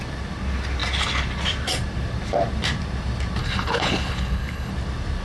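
Handling of a long wand box as a replica wand is taken out of it: light rubbing and scraping with a few small knocks, the sharpest about two seconds in and another about three and a half seconds in.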